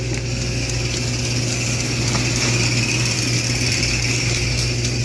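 Countertop air fryer oven running on a cooking cycle at its highest temperature setting: a steady low hum with a faint hiss over it.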